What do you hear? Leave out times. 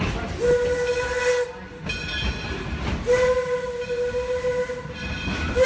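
Steam whistle of the Detroit & Lima Northern #7 steam locomotive blowing a single steady note in two long blasts, a short one and a final long one: the grade-crossing signal. Underneath runs the rumble and clatter of the moving train.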